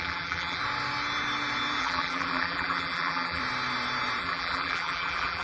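Handheld rotary tool running steadily, its bit grinding a hole through a resin model part: a constant motor whine under the hiss of the cutting.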